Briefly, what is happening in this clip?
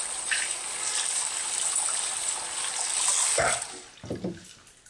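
Barber sink's hand spray hose running steadily as shampoo lather is rinsed from a head into the basin.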